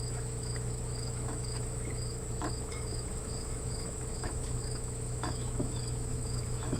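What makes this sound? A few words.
insect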